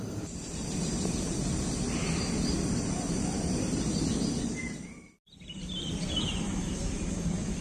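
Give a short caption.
Steady outdoor background noise with a low rumble and no speech.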